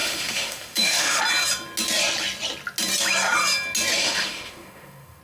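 A metal spatula stirring diced potatoes in water in a metal kadhai. It scrapes and clinks against the pan in strokes about a second apart, with a ringing tone after each, and stops about four and a half seconds in.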